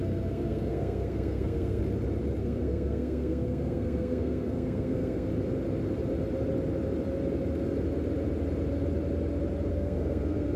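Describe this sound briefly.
Car engine and road rumble heard from inside the cabin while driving, the engine note slowly rising in pitch as it speeds up and dropping back a few times.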